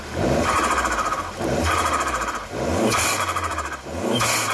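Alfa Romeo MiTo Quadrifoglio Verde's 1.4 turbo MultiAir four-cylinder blipped from idle four times, the revs rising and falling each time. Each blip is followed by a hiss from the stock blow-off (dump) valve venting boost as the throttle closes.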